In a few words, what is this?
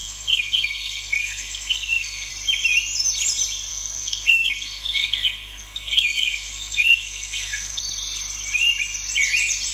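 birds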